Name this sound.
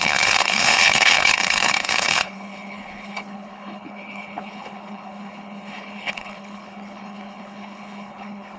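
welder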